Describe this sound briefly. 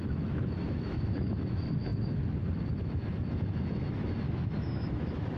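Steady rumble of a moving road vehicle, engine and tyre noise, with wind buffeting the microphone.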